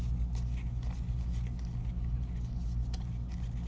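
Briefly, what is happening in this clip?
Steady low hum, with faint crinkling and light clicks of trading-card packs and cards being handled.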